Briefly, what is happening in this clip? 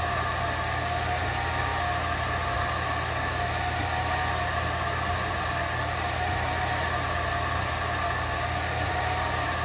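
Atomstack A10 Pro 50 W diode laser engraver running a raster engraving: a steady whir of fans with several whining tones, some wavering slowly in pitch as the head sweeps back and forth.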